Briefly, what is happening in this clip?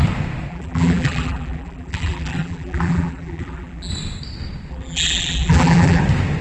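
Volleyball being struck and hitting a hard court floor, a series of thuds that echo in a large hall.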